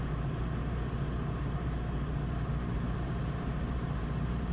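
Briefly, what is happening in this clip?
Beechcraft Musketeer's piston engine and propeller running steadily, heard from inside the cockpit.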